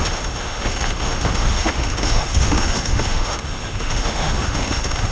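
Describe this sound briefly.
Foes Hydro 2 e-bike descending a rough downhill trail at speed: steady rattling and clatter of the bike over roots and rocks, with wind rumble on the microphone.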